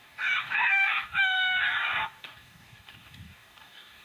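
A rooster crowing once, a call of about two seconds that wavers in pitch at first and ends on a long level note.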